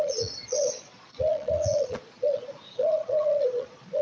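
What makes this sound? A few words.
dove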